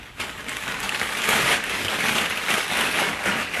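Plastic poly mailer bag rustling and crinkling steadily as it is handled and pulled open.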